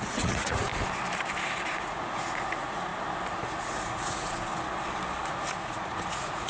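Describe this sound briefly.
A sheet of paper being handled and folded: scattered crinkles and taps, over a steady background hiss.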